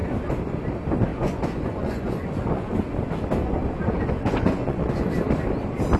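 Sagano Scenic Railway trolley train running along the track: a steady rumble of wheels on rails, with irregular clacks and knocks from the cars.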